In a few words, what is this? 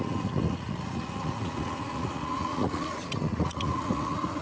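electric motorcycle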